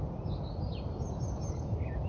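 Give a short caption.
Small songbirds chirping repeatedly over a steady low background hum of wind and distant noise.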